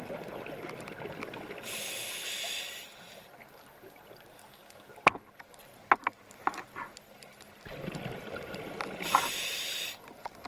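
Scuba diver breathing through a regulator, heard underwater: two rounds of rumbling exhaled bubbles, each with a short hiss, about three seconds apart. A few sharp clicks come in the quieter stretch between them.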